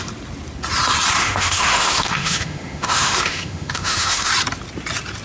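Sheets of paper rustling faintly as they are handled and leafed through, in a few short spells, the longest about a second and a half.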